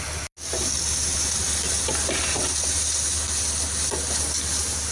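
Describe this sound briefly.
Steady hiss of pots cooking on a gas stove.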